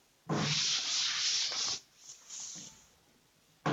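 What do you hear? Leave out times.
Cloth wiping a chalkboard.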